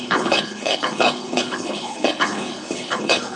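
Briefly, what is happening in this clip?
A metal slotted spatula scrapes and knocks around a metal kadai, stirring dry chana, toor and urad dal as they dry-roast over low heat.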